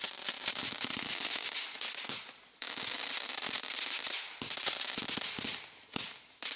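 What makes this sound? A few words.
fireworks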